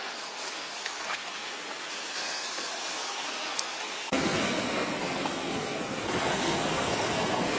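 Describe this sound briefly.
Storm surf breaking and washing against concrete pier blocks, a steady rush of water.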